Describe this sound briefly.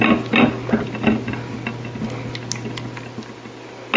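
A utensil clicking and scraping against a glass bowl while stirring tinted glue.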